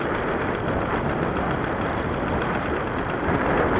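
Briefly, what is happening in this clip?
Wind buffeting the microphone: a steady rushing, rumbling noise with no engine tone in it.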